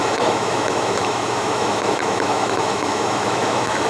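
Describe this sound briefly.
Scattered small sharp clicks and ticks from a blade being pressed down on a photo-etch fret in a photo-etch cutting tool.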